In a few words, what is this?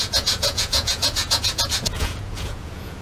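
sandpaper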